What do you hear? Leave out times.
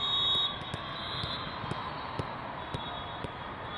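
Busy volleyball hall: a steady echoing din of voices and play, with irregular sharp smacks of volleyballs being hit and bounced on the courts.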